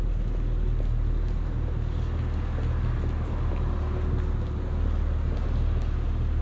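City street ambience: a steady low rumble of road traffic under a wash of general street noise.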